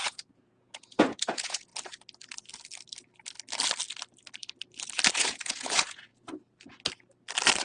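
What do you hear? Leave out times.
A cardboard trading-card box being opened and foil card packs handled and torn.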